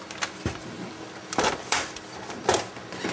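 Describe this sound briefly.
Handling noise: a few sharp clicks and knocks from hands and a camera working around an opened Laserdisc player.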